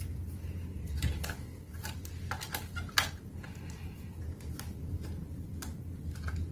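Scattered light plastic clicks and taps, the sharpest about three seconds in, as a SATA hard drive is handled and fitted into its blue plastic drive caddy. A faint low hum runs underneath.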